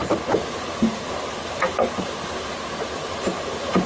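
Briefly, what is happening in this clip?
Light, irregular taps and scrapes of a small metal tool worked against the base of a green bamboo pole and the wooden board it stands on.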